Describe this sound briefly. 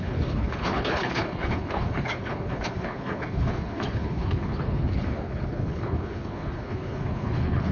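Heavy diesel truck engine rumbling as a loaded low-loader semi-trailer pulls across the yard.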